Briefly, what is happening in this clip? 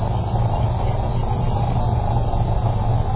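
Steady, unchanging hiss with a low hum underneath and a faint constant high whine: room tone and microphone noise picked up by a home security camera.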